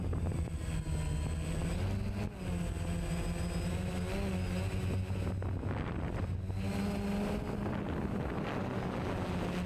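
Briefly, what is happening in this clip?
DJI Phantom quadcopter's electric motors and propellers whining loudly, heard from on board.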